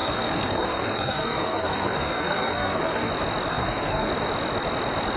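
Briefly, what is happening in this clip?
Night insects, crickets or katydids, chirping.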